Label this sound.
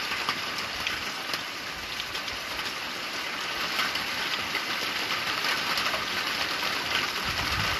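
rain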